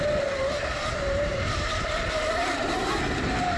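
CZEM Drill One electric dirt bike's motor whining under way, its pitch wavering up and down with the throttle, over a steady rush of wind and trail noise.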